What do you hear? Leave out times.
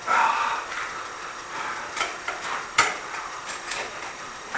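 A thin sheet-metal blade scraping and prying between a tank's glass pane and its plywood frame, in short irregular bursts.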